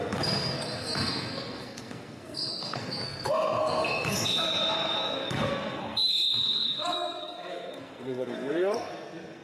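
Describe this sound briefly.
Basketball game sounds echoing in a gymnasium: a ball bouncing on the hardwood floor in repeated sharp knocks, short high sneaker squeaks, and indistinct shouts from players.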